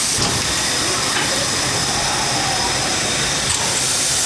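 Steam hissing from the running gear of steam locomotive No. 1003, with louder surges of hiss at the start and again about three and a half seconds in.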